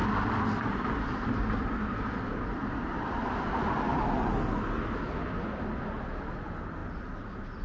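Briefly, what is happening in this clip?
Road traffic on a town street: cars passing.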